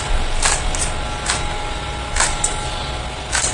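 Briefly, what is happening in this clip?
A stickerless 3x3 speed cube having its faces turned by hand through a last-layer algorithm: a string of about ten faint, light plastic clicks, some in quick pairs.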